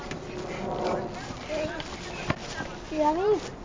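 Children's voices chattering and calling out while they run, with the soft thuds of their footfalls on grass. Near the end one child calls out with a rising and falling voice.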